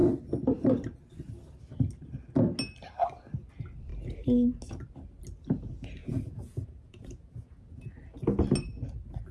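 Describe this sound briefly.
A spoon stirring turmeric into water in a drinking glass, clinking against the glass several times.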